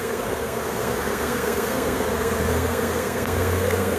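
A swarm of Africanized honeybees buzzing in a steady, even hum as it settles on and walks into a wooden hive box, the sound of a swarm moving into a new hive.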